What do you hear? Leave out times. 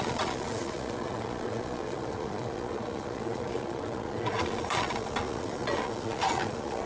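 Tilapia and shrimp cooking: a steady sizzling hiss over a low hum.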